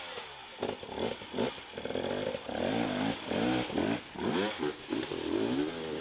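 Enduro dirt bike engine revving hard in repeated bursts, its pitch rising and falling again and again, as a rider works the throttle through a technical section.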